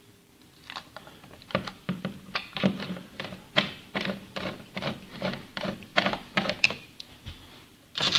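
Screwdriver driving the fixing screws of a USB double wall socket faceplate into its plastic back box: a run of small, irregular clicks and scrapes of metal on screw and plastic.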